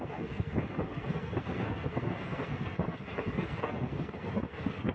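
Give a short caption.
Train running at speed, heard from inside a coach: a steady rumble with dense, irregular clatter of wheels on the rails.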